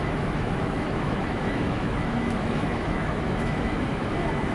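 Steady rushing hum of a station platform beside a stationary E6-series Shinkansen, with a thin, steady high whine.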